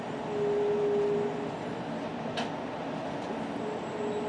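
Cabin running noise of a JR Kyushu N700 series 8000 Shinkansen rolling at low speed: a steady hum with a humming tone that swells twice, once near the start and again near the end. A single sharp click comes about two and a half seconds in.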